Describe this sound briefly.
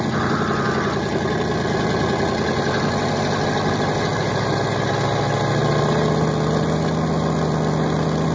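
Vehicle engine running steadily at low speed.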